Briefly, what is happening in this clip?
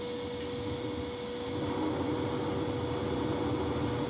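Electric air blower running with a steady motor whine, forcing air into a charcoal forge. The rush of air through the burning coals swells and fades.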